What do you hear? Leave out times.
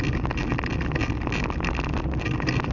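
Handcycle rolling along a paved road, heard from a camera mounted on its frame.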